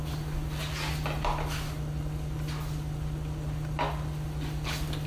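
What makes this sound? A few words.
cooking pot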